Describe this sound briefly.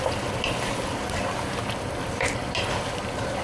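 Chicken and tomato pieces frying in a pan while a wooden spoon stirs them, a steady low sizzle with several sharp knocks of the spoon against the pan.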